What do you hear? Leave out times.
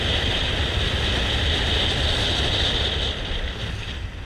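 Wind and road noise on a GoPro riding on a moving motor scooter: a steady low rumble and rushing hiss.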